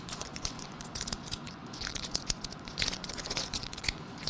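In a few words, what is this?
card pack wrapper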